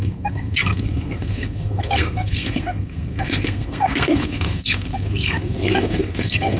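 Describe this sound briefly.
Banded mongooses giving short clucking and chirping calls while feeding, with scattered sharp clicks.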